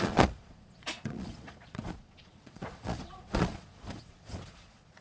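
Footsteps on a paved yard, roughly one step a second, with a louder pair of noisy strikes just after the start.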